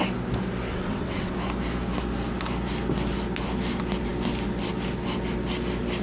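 Baby's soft snuffly breathing and small mouth clicks over a steady low hum of room tone, with two sharper clicks a little under two and a half and three and a half seconds in.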